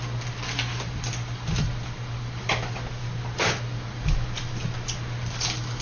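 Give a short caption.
A trading-card pack's foil wrapper torn open by hand and the cards handled: faint scattered crinkles and clicks.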